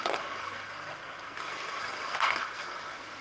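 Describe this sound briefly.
Objects being crushed under a car tyre.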